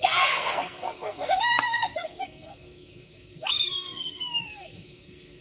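High-pitched vocal calls: a short noisy burst, a few brief pitched cries, then one long call that falls in pitch. A steady high tone sits underneath throughout.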